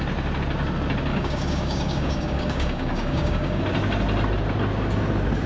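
A heavy engine runs steadily, with a low drone that shifts in pitch about three seconds in.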